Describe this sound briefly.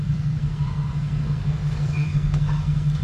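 Dump truck's engine running at a steady speed, a low drone, while its raised bed tips out a load of wood chips.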